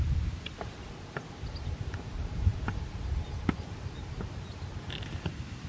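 Outdoor waterside ambience: a low rumble of wind on the microphone, scattered faint sharp clicks, and a thin, steady high-pitched insect drone.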